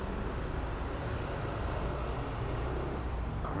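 Scooter engine running at low speed with road and wind noise, a steady low rumble while the bike creeps along. A voice starts just before the end.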